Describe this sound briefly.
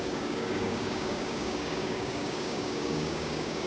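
Steady rushing noise of an indoor water park hall, with water running down the slide and the pool features, and a faint steady hum underneath.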